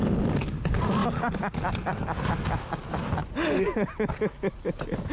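Wheeled OGIO luggage bag towed behind a bicycle, its wheels rumbling and clattering over tarmac and brick paving, with wind on the microphone. Brief voices come in during the second half.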